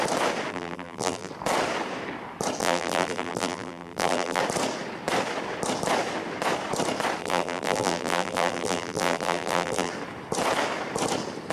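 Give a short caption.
Multi-shot consumer firework cake firing shot after shot.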